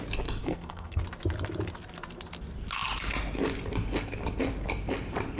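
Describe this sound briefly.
Close-up crunching and chewing of cheese-topped tortilla chips (popcorn nachos).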